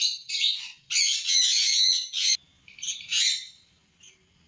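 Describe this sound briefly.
Several peach-faced lovebirds calling in rapid, high-pitched squawking and chattering bursts that overlap and repeat.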